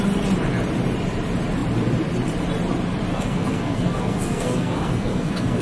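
A man talking, over steady low background noise.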